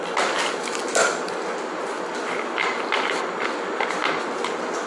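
Fork scraping and clicking against an aluminium foil takeaway tray as food is stirred and picked up, the thin foil crinkling under it. About eight short sharp clicks come irregularly, a few tight together around the middle, over a faint steady hiss.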